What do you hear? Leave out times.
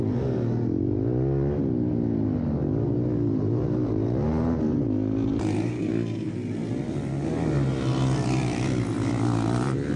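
Motocross dirt bike engine revving hard and falling back over and over as the rider accelerates and shifts on a dirt track.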